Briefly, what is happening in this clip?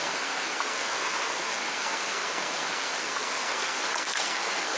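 Steady rush of a shallow mountain stream.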